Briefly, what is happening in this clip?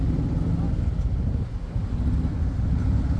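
Motorcycle taxi's engine running as it rides through slow, dense city traffic, with the engines of the surrounding cars and motorbikes and road noise around it.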